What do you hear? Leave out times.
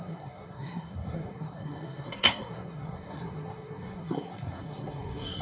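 Thick curry gravy simmering in a pan, with scattered small pops and clicks from bursting bubbles over a steady low hum.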